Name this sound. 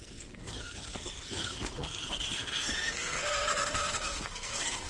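RC car motor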